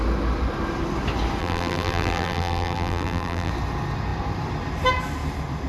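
Street traffic noise with the steady low rumble of a city bus's engine. A short, high pitched toot comes about five seconds in.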